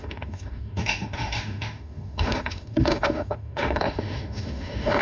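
Small plastic Schleich toy accessories knocking and clattering against each other and a plastic storage box as they are rummaged through, with a few sharp clicks, the loudest about three and four seconds in.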